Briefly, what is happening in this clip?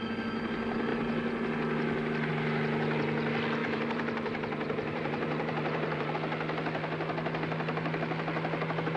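Bell 47 helicopter's engine and rotor running steadily.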